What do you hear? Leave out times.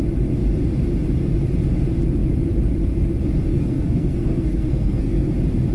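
Steady cabin noise inside a Boeing 737-800 jet airliner on approach: an even, constant low rumble of the engines and rushing air, heard at a window seat over the wing.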